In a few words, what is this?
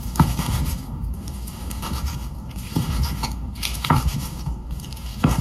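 knife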